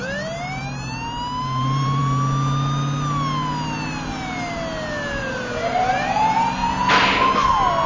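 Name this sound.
siren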